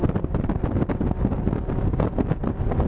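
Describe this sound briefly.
Mazda MX-5 roadster's four-cylinder engine pulling hard at track speed with the top down, its pitch climbing several times as it works through the gears, under heavy wind rush in the open cockpit.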